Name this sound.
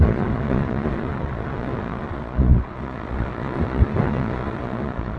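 wind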